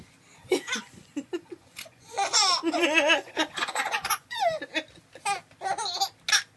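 A young baby laughing in repeated high-pitched bursts, the longest about three seconds in.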